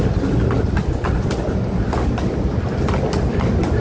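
Footsteps and rolling suitcase wheels on a concrete walkway: a steady low rumble of wheels rolling, with irregular sharp clicks of steps and wheels striking the pavement.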